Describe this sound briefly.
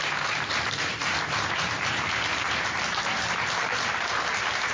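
Audience applauding continuously in a large room.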